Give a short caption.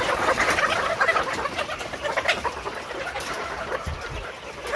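A cage house full of Arab laying pullets clucking and calling together in a steady chatter. Many small clicks and taps are mixed into the calls throughout.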